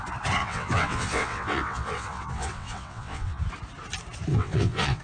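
German shepherd puppy playing in dry brush: scattered crackling and rustling of twigs, with a few short dog noises.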